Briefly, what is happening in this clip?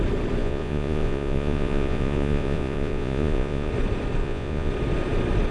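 Steady engine drone with road and wind noise from a vehicle cruising at an even speed, the pitch holding level throughout.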